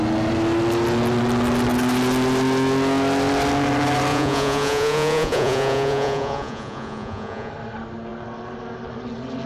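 Chevrolet Corvette GT race car's V8 engine at full throttle, its pitch climbing steadily for about five seconds and then breaking off with a sudden drop as it shifts. The sound then falls away to a fainter race engine note, harsh and distorted through a small camera microphone.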